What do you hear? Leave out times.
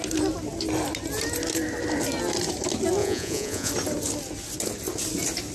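Small die-cast toy cars clicking and clinking against one another as a hand rummages through a pile of them on a table, over background voices.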